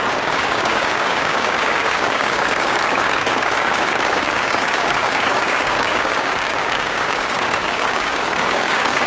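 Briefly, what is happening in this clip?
A large studio audience applauding, with dense, steady clapping throughout.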